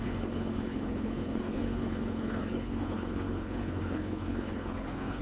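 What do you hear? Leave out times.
BMW S1000R's inline-four engine idling steadily as it warms up after a cold start.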